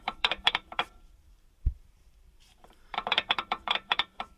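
Broken front CV axle of a 1997 Nissan Pathfinder clicking hard and fast, about eight clicks a second, as the hub turns with the wheel off. The clicking breaks off for about two seconds, during which there is a single low thump, then starts again. This clicking is the sign of the failed CV axle, which the owner believes has come apart in two pieces.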